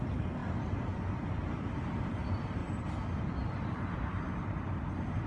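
Airport terminal ambience: a steady low rumble heard through the window glass, with no distinct events.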